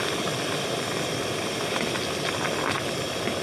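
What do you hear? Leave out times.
Steady hiss of a camp gas stove's burner under a pot of simmering hotpot broth.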